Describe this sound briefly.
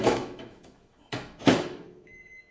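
Kenwood microwave oven being handled: a few knocks and rustles.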